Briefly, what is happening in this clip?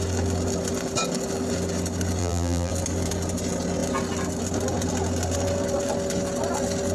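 Stick (SMAW) welding arc crackling steadily as the electrode lays a capping pass on carbon steel pipe, with a few sharper pops. A steady low hum runs underneath.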